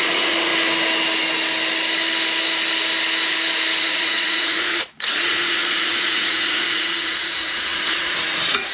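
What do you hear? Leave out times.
Cordless drill spinning a nylon abrasive wheel against a rusty motorcycle exhaust heat shield, scrubbing off loose rust. The drill runs with a steady whine in long stretches.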